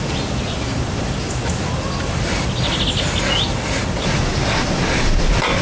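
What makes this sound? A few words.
knock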